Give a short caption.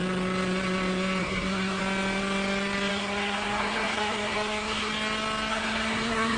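MINI Cooper S engine at high revs, heard from inside the cabin while driven hard on a track.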